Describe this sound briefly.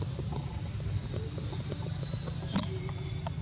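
Outdoor ambience.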